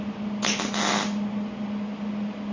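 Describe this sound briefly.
Welder tacking steel caster mounting plates to a bar.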